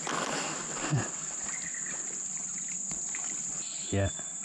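Insects droning in a steady high-pitched hum, with a sharp click about a third of a second in.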